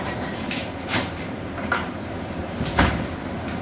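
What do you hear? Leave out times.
Kitchen handling noises: scattered clicks and knocks over a rustling background.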